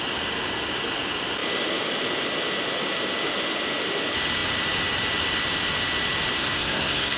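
Dyson Supersonic hair dryer's bare compressor, its small high-speed motor and impeller, spinning up almost instantly and then running steadily at full speed: a high-pitched whine over a rush of air.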